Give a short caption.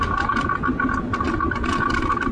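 Bicycle and its handheld camera rattling and clicking over the road while riding, with a two-pitched whine that comes and goes.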